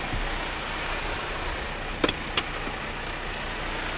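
Timber truck's diesel engine idling steadily, with two sharp clicks a little over two seconds in as a side storage compartment hatch is opened.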